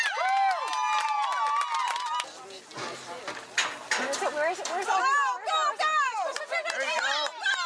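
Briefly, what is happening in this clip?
Small crowd of spectators yelling and cheering, several high voices holding long shouts over one another.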